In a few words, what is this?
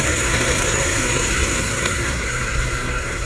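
car engine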